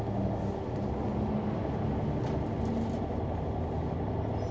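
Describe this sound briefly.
Caterpillar C-9 ACERT diesel engine of a 2004 Neoplan AN459 articulated transit bus running steadily, heard from the rear seats above the engine.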